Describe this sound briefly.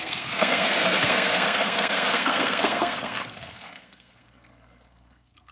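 Toilet flushing a bowlful of candy pieces.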